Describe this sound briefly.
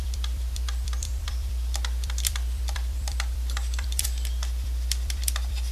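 Stylus tapping and clicking against a tablet screen while handwriting: scattered, irregular light clicks over a steady low hum.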